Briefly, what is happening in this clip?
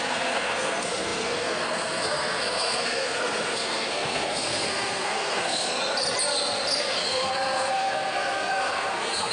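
Basketball game sounds in a large gym hall: a basketball bouncing on the wooden court, short high sneaker squeaks, and players and spectators calling and chattering over a steady hall din.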